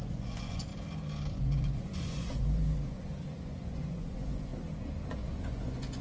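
Jeep Wrangler engine running at low revs while rock crawling, with a couple of brief throttle swells in the first half as the tires climb the boulder. A few sharp clicks or knocks come later, likely from the tires and suspension working over the rock.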